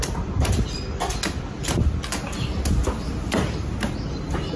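Machete chopping into the husk of a young green coconut: quick, irregular strikes, about two or three a second.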